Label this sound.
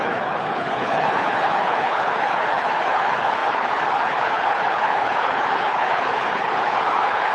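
crowd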